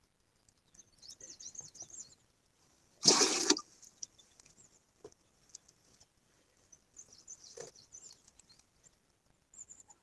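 Water being scooped by hand from a small stone-lined spring: faint dribbles and one short splash a little over three seconds in.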